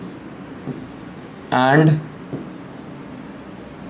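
Pen strokes on an interactive display board: faint, quick scratching and tapping as a word is written out stroke by stroke, with one spoken word partway through.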